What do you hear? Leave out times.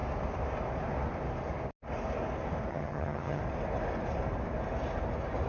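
Running noise of a moving express passenger train heard from an open coach doorway: wheels on the rails and rushing air.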